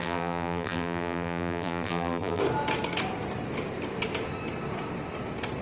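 Phillips screwdriver driving small screws into a plastic drone body to fix the landing gear: scattered, irregular light clicks and ticks of the tool and screws against the plastic.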